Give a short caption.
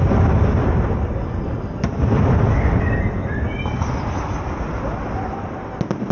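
Aerial fireworks shells bursting.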